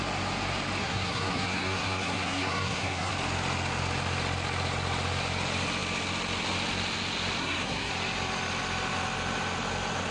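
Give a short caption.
Old Fiat 480 tractor's diesel engine running steadily while driving a wheat thresher, a continuous mechanical din with a low firing beat.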